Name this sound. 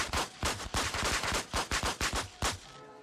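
bangs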